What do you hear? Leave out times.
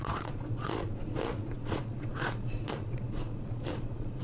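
Close-miked crunching of a hard, granular lump of elephant clay being bitten and chewed.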